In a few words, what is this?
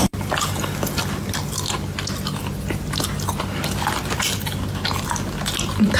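chewing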